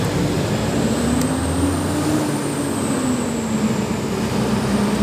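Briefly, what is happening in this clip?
Road traffic noise heard from a moving bicycle: a steady rush of noise with the engine hum of passing vehicles, rising and falling in pitch several times.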